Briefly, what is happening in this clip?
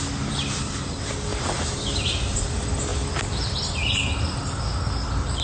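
Outdoor ambience.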